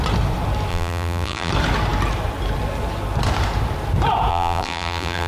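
Badminton rackets striking the shuttlecock in a doubles rally: four sharp hits roughly a second and a half apart, the last the loudest. A brief squeak sounds just before the last hit.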